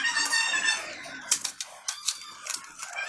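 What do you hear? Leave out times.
A bird calls in the background.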